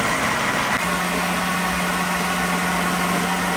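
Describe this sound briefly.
Electric blender running steadily, whirring as it purees pressed tofu with water and seasonings into a smooth batter.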